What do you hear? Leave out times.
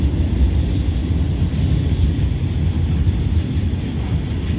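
Container freight train's loaded flat wagons rolling past, a steady low rumble of steel wheels on rail.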